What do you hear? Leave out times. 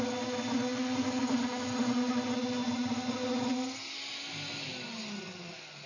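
Electric concrete needle vibrator running with a steady hum and high whine while compacting freshly poured concrete in a column form.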